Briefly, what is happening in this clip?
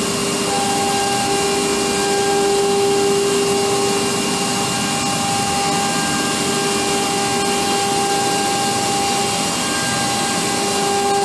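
CNC panel router milling film-faced plywood: the spindle's steady whine over the rushing hiss of the cutter and its dust extraction, the whine swelling and fading as the cutter moves through the sheet.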